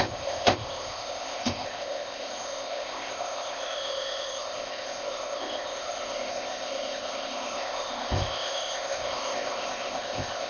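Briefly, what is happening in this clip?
A wrench clanking and knocking on overhead plumbing fittings as unions are broken loose.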